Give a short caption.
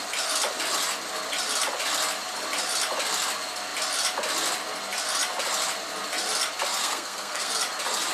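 Clockwork mechanism of a kinetic sculpture running: gears and ratchets make a steady, rapid clicking, with a few faint steady tones under it.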